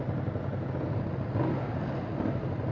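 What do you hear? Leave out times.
Ducati Scrambler's 800cc V-twin idling steadily at a standstill, a low even rumble, with other motorcycles idling close by.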